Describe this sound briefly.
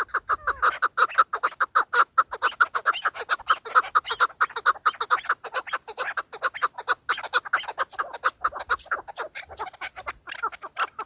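Chukar partridges calling: a fast, continuous run of clucking 'chuk' notes.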